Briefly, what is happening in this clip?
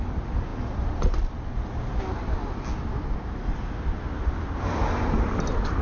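BMX bike rolling over concrete pavement, with wind rumbling on the rider's microphone.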